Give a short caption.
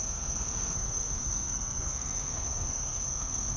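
Insects trilling in a steady, high-pitched drone that doesn't break, over a faint low rumble.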